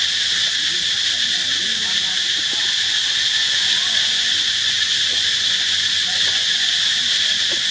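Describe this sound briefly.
A steady insect chorus: a continuous high-pitched drone with a weaker, lower band beneath it. Faint scattered rustles and clicks sit under it.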